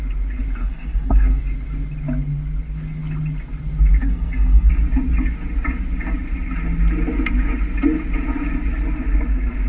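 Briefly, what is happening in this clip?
Water rushing along the hulls of a small sailing catamaran under way, with wind buffeting the microphone and scattered small knocks and ticks.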